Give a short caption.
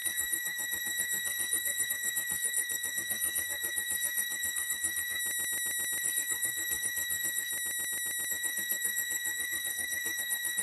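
A boy's high-pitched squeal, held at one steady pitch without a break.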